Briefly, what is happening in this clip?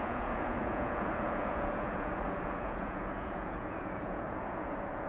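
Boeing 787-9 twin-engine jet airliner on its takeoff roll at takeoff thrust: a steady jet roar with a faint steady whine in it, slowly fading as the aircraft accelerates away down the runway.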